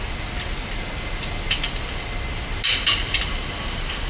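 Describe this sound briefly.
Click-type torque wrench set to 150 N·m breaking over on the wheel bolts.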